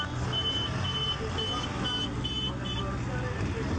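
A vehicle horn tooting in short repeated blasts, about two a second, over idling engines and crowd voices.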